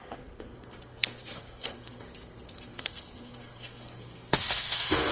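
A hanging star-shaped decoration and its ceiling hook falling onto a tile floor: a few light clicks, then about four and a half seconds in a sudden crackling crash lasting about a second.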